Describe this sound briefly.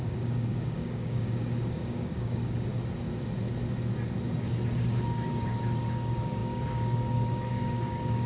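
Steady drone of engines and rushing air heard inside a passenger airliner's cabin in flight, with a strong low hum.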